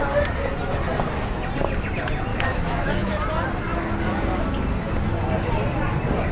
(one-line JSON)
{"title": "Brighton Pier 2008", "date": "2008-04-26 15:00:00", "description": "A walk along Brighton Pier April 26th 2008 3pm.", "latitude": "50.82", "longitude": "-0.14", "timezone": "Europe/London"}